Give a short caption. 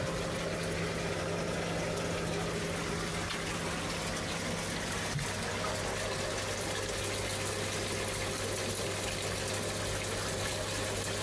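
Steady rush of circulating water with a low pump hum from a marine reef aquarium's filtration and circulation.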